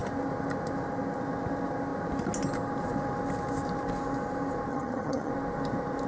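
Fans of a homemade fume extractor running with a steady hum, set to a high speed. A short cluster of clicks about two seconds in as the extractor is handled.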